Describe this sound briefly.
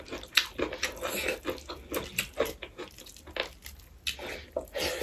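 Close-miked chewing and mouth sounds of a person eating rice, fried chicken and greens by hand: wet chewing with irregular sharp smacks and clicks.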